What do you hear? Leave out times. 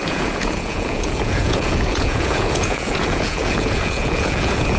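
Wind buffeting the microphone of a camera on a mountain bike riding down a dirt trail. Under it are the tyres running over dirt and short rattles and knocks from the bike over bumps.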